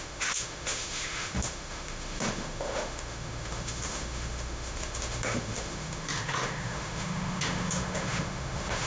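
Scissors cutting the strap tied around a cardboard box, with irregular sharp clicks and knocks from the blades and the cardboard as the box is handled.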